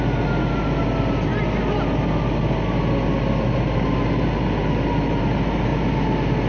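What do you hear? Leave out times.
Fire engine's engine running steadily at the scene, a loud constant drone, with a siren sounding over it.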